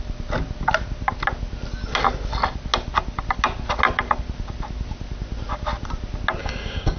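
Chamfer cutter in a mill-drill spindle cutting the edge of a cross-drilled hole in a metal tube, giving irregular clicks and ticks that cluster loudest about three and a half seconds in.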